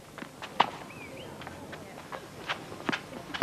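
Tennis rally: sharp pops of the racket hitting the ball and the ball bouncing, the loudest about half a second in and another just before the end, with players' footsteps on the court between them.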